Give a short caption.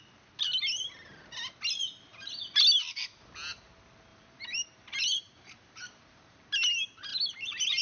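A flock of rainbow lorikeets screeching and chattering in bursts of harsh, rapid calls, with short pauses between the bursts.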